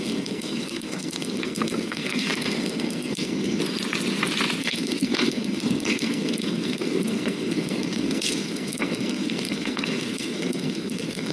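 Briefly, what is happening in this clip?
Hands handling a sheet of drawing paper and a mechanical pencil: scattered small clicks, taps and crackles of paper over a low, steady background noise.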